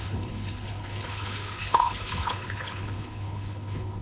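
Water poured from a plastic bottle into a stainless steel tumbler, a steady splashing as the cup is filled to measure water for the rice. A single sharp clink about two seconds in.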